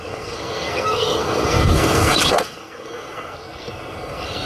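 A Callaway Rogue Pro iron strikes a golf ball with one sharp crack about two and a half seconds in. Before and after it there is a rushing outdoor noise that grows louder, with birds chirping.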